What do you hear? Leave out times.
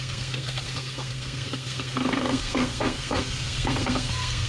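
Chicken pieces, and later shredded carrots, sizzling in hot oil in an aluminium pot, stirred with a silicone spatula that scrapes and knocks against the pot in a few short clusters, with a steady low hum underneath.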